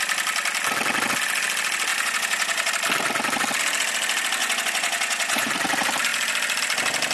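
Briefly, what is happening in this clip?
Enjomor 6cc model hit-and-miss petrol engine running.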